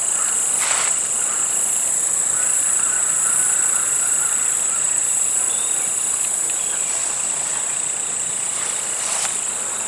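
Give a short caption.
Insect chorus of crickets, a steady high-pitched trill throughout, with a fainter, lower trill coming and going.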